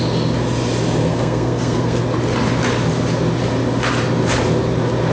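Rustling and a few brief scuffs of a fabric blood pressure cuff being wrapped and pressed around an upper arm, over a steady low hum.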